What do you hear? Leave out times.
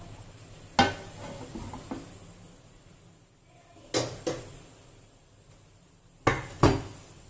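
Cookware and utensils clinking and knocking: about a dozen sharp, separate knocks and clinks at irregular intervals, with short quiet gaps between.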